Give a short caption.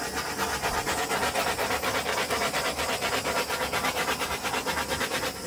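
Handheld butane torch burning steadily as it is passed over wet epoxy resin, popping surface bubbles and warming the resin so it self-levels.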